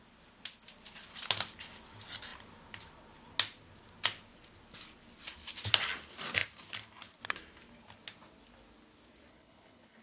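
A string wand cat toy with a small metal piece jingling and clicking in irregular bursts as a cat swats and lunges at it, with soft thumps among them. The jingling stops about eight seconds in.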